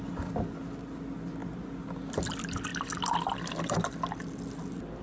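Drink running from an insulated beverage cooler's push-button spigot into a plastic cup for about two and a half seconds, starting and stopping with sharp clicks of the tap.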